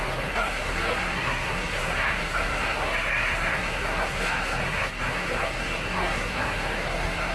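Indistinct conversation among several people, over a steady low hum from an idling bus engine.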